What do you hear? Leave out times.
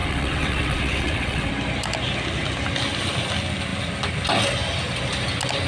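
Diesel engines of a hydraulic excavator and a six-wheel dump truck running steadily, with a few sharp knocks and clanks.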